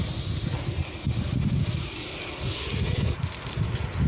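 Russell's viper giving a long, steady defensive hiss that stops about three and a half seconds in, with low rumbling underneath.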